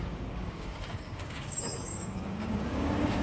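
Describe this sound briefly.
A natural-gas Peterbilt garbage truck stands with its engine running while its hydraulics work in repeated cycles.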